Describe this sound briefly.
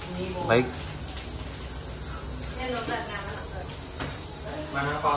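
Feeder crickets chirping in a continuous, high-pitched trill.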